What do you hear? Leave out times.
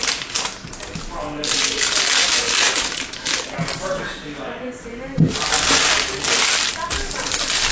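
Trading-card pack wrappers of 2022-23 Panini Revolution basketball crinkling as they are torn open.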